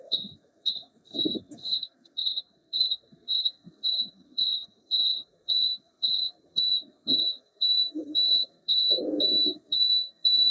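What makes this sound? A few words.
beeping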